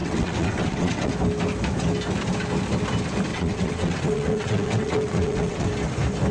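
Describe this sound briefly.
Fintec 1107 mobile jaw crusher running under load as it crushes limestone: a loud, steady machine din with continuous rapid clatter and grinding of rock being fed over the grizzly and broken in the jaw.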